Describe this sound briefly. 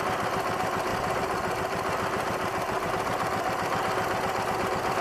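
Ural motorcycle's flat-twin engine idling steadily while its ignition timing is turned by hand; with the timing set toward late it loses revs, so the idle sags a little and picks up again.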